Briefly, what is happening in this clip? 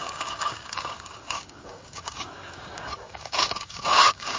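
Scattered scrapes, clicks and crunches as a tubular skylight's flashing is handled and set down onto gritty asphalt shingles.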